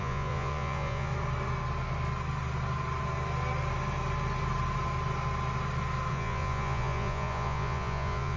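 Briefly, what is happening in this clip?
Excavator-mounted hydraulic vibratory pile driver running as it drives a pile: a steady, heavy low drone with a constant whine above it.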